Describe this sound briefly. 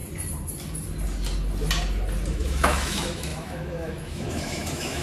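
Dry steel wool rubbing over window glass and frame in short scrubbing strokes, over a low steady hum.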